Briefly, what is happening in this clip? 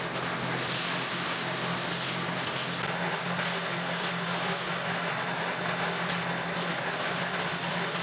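Steady drone of a corrugated-paper gluing machine with lifter running in a cooling-pad production line: a low electric motor hum under a broad even machine noise.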